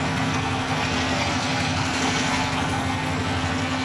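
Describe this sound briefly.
Engine of a small passenger boat running steadily under way, a loud even drone with a constant low hum that neither rises nor falls.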